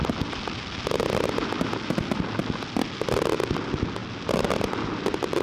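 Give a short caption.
Fireworks display heard close up: a dense, unbroken barrage of shell bursts and crackling.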